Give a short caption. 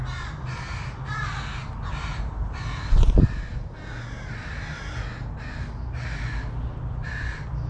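Crow-family birds cawing repeatedly, call after call, over a steady low hum.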